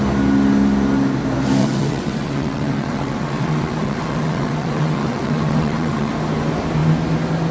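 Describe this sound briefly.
Chiltern Railways diesel multiple unit pulling away from the platform, its engines running with a steady low drone that slowly fades as the train draws off.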